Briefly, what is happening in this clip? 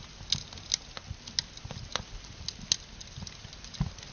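Wood fire crackling in a small wood-burning stove.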